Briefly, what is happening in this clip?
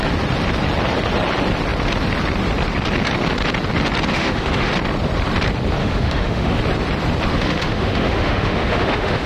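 Wind blasting across the microphone while riding at road speed: a steady, dense rush with constant flutter.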